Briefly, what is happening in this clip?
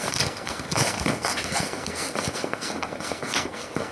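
Three-week-old Border Collie puppies scrambling and suckling against their mother: soft, irregular rustling and small clicks of paws and mouths.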